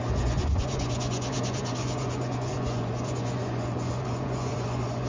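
Wet baby wipe rubbing gel stain into a laser-cut wooden ornament: a soft, faint scrubbing over a steady low hum. A dull low bump comes a little under a second in.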